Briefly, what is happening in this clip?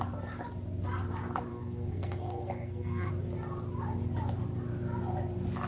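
Silicone spatula stirring a thick melted soap mixture in a stainless steel bowl: faint scraping with scattered light clicks against the metal, over a steady low hum.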